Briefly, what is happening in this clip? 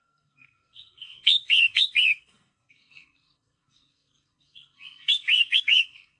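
Red-whiskered bulbul calling, presented as a female in breeding condition calling for a male.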